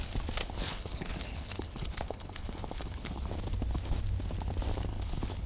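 Footsteps crunching in snow: a continuous run of short, irregular crunches, with a low rumble underneath.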